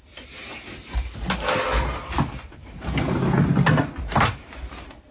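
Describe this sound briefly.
Cloth rustling and a few soft knocks as a dark bag or garment is lifted off a bed and the bedding is moved about.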